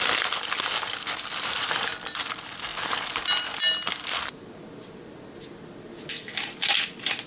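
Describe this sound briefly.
Kitchen handling sounds.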